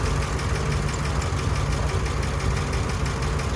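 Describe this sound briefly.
Flathead V8 of a 1937 Ford pickup idling steadily, with an even beat.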